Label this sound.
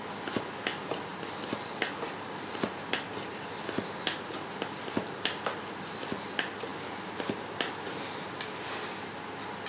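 knife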